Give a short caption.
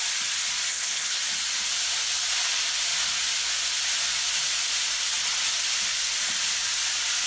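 Raw ground beef frying in a hot, lightly oiled frying pan, a steady sizzling hiss, while a wooden spoon stirs and breaks it up with a few soft scrapes and taps.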